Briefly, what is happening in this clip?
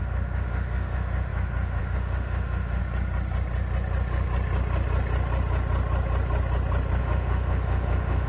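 Bulldozer's diesel engine running hard and steady.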